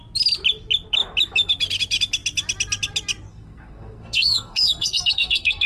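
Orange-headed thrush singing: fast runs of high, chattering notes in two long phrases with a short pause between them, and a third phrase starting near the end.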